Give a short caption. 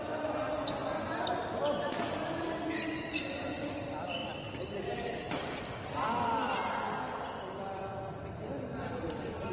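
Badminton rackets striking a shuttlecock during rallies: repeated sharp hits at irregular intervals, echoing in a large hall, over a steady murmur of voices from players on the surrounding courts.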